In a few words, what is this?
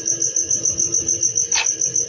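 cricket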